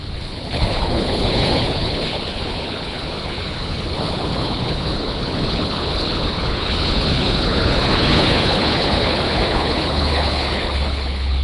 午沙港, Beigan Township - Small port
Small port, Small village, Sound of the waves